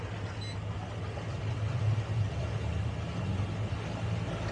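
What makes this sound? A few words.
outboard motor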